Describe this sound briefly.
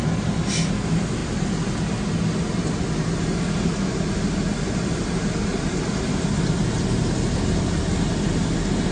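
Steady low rumble inside a car's cabin in a touch-free car wash bay.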